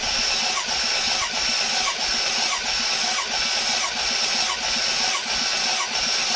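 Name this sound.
engine cranking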